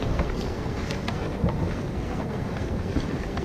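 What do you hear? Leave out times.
Wind rumbling on the microphone over water lapping and sloshing against a plastic sit-on-top kayak's hull, with a couple of light knocks and brief splashy hisses.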